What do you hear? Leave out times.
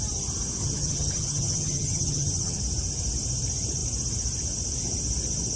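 Steady chorus of insects such as crickets, a continuous high-pitched shrill, over a low background rumble.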